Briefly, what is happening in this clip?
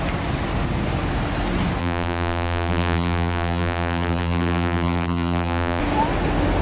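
Steady city street traffic noise: the rumble and hum of passing cars and buses.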